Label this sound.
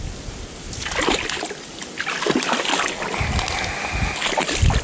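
fish splash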